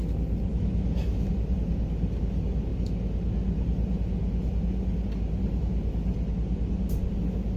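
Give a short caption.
Steady low rumble and hum of buses standing in traffic, heard from inside a bus.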